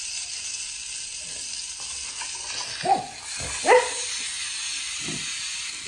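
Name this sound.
dog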